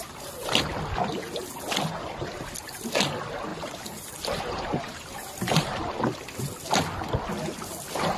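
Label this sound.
boat paddles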